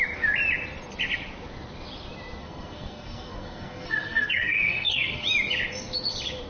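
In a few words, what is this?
bird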